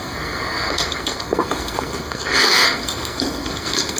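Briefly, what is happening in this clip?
Scattered small clicks and taps of plastic parts on the Excellent Toys Ptolemy super-deformed Optimus Prime figure as its pieces are moved and snapped into place by hand.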